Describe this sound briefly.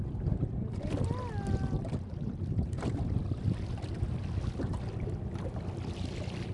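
Wind buffeting the microphone, with water slapping against a small boat's hull in scattered splashes.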